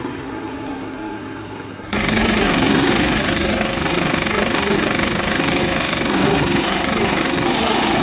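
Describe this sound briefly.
Construction-site machinery running steadily.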